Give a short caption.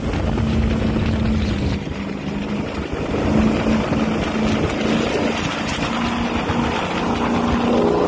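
Cigarette go-fast powerboat engines running hard at speed, with wind and water rush.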